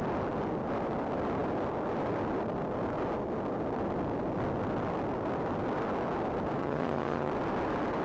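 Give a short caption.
Loud, steady wind rush on the microphone of a glasses-mounted camera worn while riding a bicycle, a constant even noise with no separate events.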